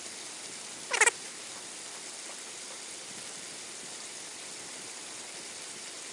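A short, loud animal call with a wavering pitch about a second in, and a fainter call falling in pitch near the end, over a steady background hiss.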